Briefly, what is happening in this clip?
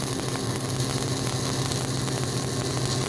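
Stick (shielded metal arc) welding with a 7018 rod.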